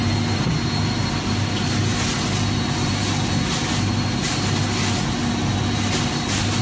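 Steady low mechanical hum with an even hiss, and a few faint, soft, brief noises over it.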